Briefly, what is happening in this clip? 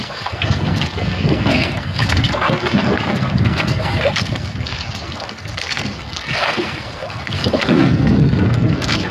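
Wind buffeting the microphone.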